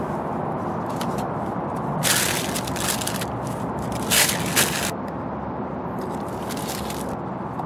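Masking being pulled off an alloy wheel: playing cards slid out from between tyre and rim and paper pulled from behind the spokes. They rustle and scrape in two bursts, about two and four seconds in, over a steady hiss. A small click near the end as the centre cap is pressed into the hub.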